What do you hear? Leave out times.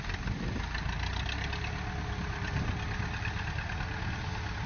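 Engine of a tracked rice-transport carrier running steadily as the loaded machine crawls across the harvested field.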